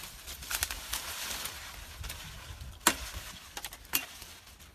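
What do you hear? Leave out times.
Machete blade striking a wooden stick as it is cut from the brush and trimmed, a run of irregular sharp knocks, about a dozen, among the rustle of leaves and twigs.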